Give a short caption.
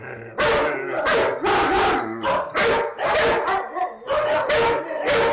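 Two dogs barking and howling almost without a break, in sharp barks mixed with drawn-out howls.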